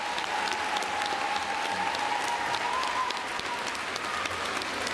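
Audience in an ice rink applauding steadily after a skater is announced, a dense patter of clapping. A faint steady high tone runs beneath it.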